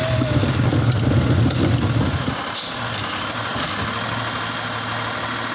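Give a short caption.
Automated side-loader garbage truck running at the curb, its diesel engine surging several times as the hydraulic arm grabs and lifts a wheeled trash cart.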